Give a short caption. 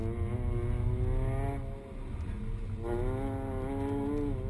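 Peugeot 208 GTi's 1.6 turbo four-cylinder heard from inside the cabin under hard acceleration.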